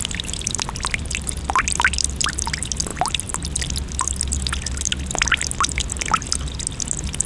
Mestni park, Slovenia - rain, drain, drops
3 August 2012, 20:05